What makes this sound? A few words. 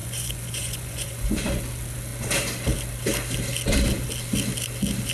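caterpillar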